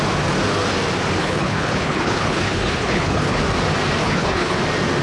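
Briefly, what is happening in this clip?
Dense rush-hour traffic noise: a steady, unbroken wash of many motor scooter engines together with other road vehicles.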